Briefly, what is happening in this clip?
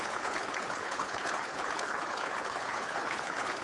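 A short, loud sound sweeping down in pitch.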